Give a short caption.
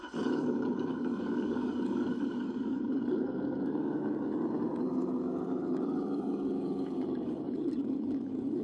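Simulated V8 engine sound from the Traxxas TRX-4 Ford Bronco crawler's sound module.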